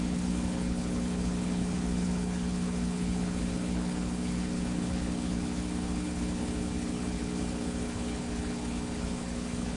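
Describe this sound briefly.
Steady electrical hum over a layer of hiss: playback noise from a blank stretch of videotape with no programme recorded.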